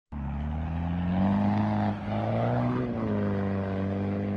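Land Rover Discovery 4x4's engine revved hard and held near the top of its revs. The pitch climbs, dips briefly about two seconds in, climbs again and then holds steady, while the wheels spin and throw up dust.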